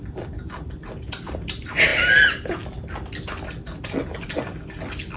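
Children biting into and chewing crunchy pickles, a run of short wet crunches and clicks. About two seconds in comes a brief, louder high-pitched sound.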